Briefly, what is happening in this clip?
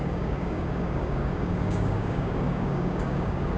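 Steady city traffic noise: an even hum with a constant low drone underneath.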